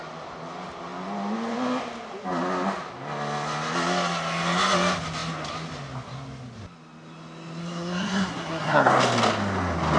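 Rally car engines on a gravel stage. A car accelerates through the gears and away, its engine note climbing and dropping with each shift. Then an Opel Adam rally car arrives hard, with a loud hiss of gravel under its tyres and its engine loud near the end.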